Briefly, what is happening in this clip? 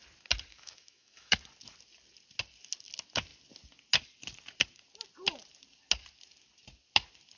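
A hand tool striking repeatedly with sharp, crisp blows.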